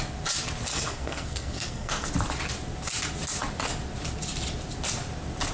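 Panini football trading cards being handled and flicked one at a time off a stack, giving faint, irregular light flicks and taps of card on card.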